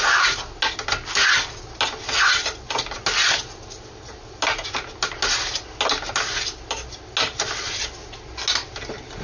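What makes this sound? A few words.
hand plane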